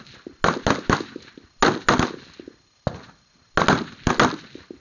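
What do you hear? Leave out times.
Rifle fire from several rifles along a firing line: many sharp cracks at irregular intervals, often two or three close together.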